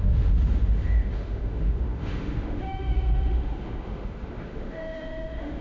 yokohama, train station, ticket gates
At the central train station nearby the train gates with ticket slot machines that travelers need to pass and enter their ticket. A train driving in the station on the upper level.
international city scapes - topographic field recordings and social ambiences
30 June, ~12:00